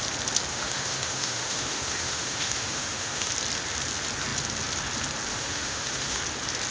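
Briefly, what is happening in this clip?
Steady rain falling on a wet paved platform and railway tracks, an even hiss with scattered sharp ticks of nearby drops.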